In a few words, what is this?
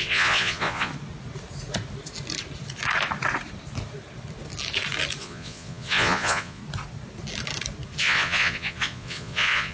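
book pages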